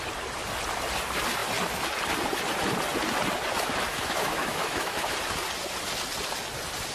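Brown bear wading through a shallow river, water splashing and churning around its legs, heaviest in the middle and easing toward the end.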